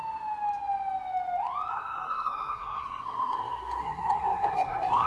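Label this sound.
siren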